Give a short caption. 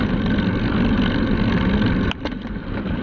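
Steady wind rush over the microphone of a handlebar-mounted action camera on a road bike riding at speed, mixed with the rolling noise of the tyres on asphalt.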